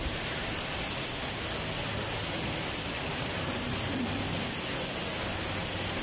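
Steady, even background hiss of the room, with no voices and no distinct events.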